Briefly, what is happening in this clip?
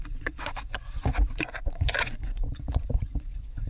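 Water splashing and sloshing close to the microphone, with many irregular sharp splashes over a steady low rumble.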